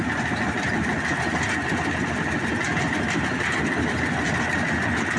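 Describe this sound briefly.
Combine harvester running while harvesting ragi: engine and machinery with a dense rattle and a steady high whine.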